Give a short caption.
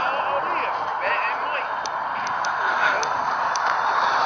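Indistinct, distant voices over a steady outdoor background.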